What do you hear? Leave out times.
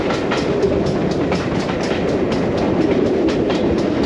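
Passenger carriage of a train hauled by steam locomotive 6990 running along the line, wheels clattering over the rails with a steady rushing noise.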